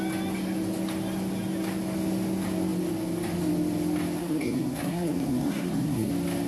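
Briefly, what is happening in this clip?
A corrugated-cardboard sheet cutter and stacker line running: a steady machine hum of several motor tones that shift in pitch now and then.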